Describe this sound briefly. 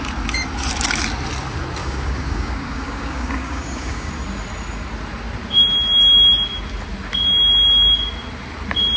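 WashTec SoftCare² Pro rollover car wash starting its programme.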